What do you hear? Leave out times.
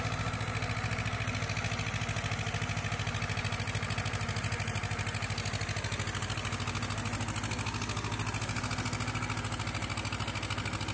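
Diesel tractor engine running steadily as it pulls a puddling implement through a flooded rice paddy, churning the water into mud. The engine sound slowly fades as the tractor moves away.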